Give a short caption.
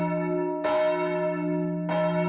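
The noon bell, a single swinging church bell, rung alone in the belfry.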